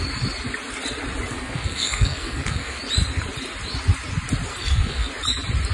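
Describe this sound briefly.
Shallow mountain stream trickling over rocks.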